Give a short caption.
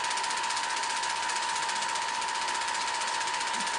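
Home-movie film projector running, a steady mechanical clatter with a constant whining tone over it.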